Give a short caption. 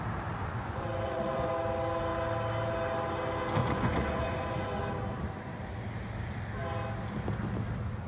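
Diesel locomotive air horn sounding a chord of several notes, unseen, in a long blast, a short toot and another long blast, the pattern blown approaching a grade crossing.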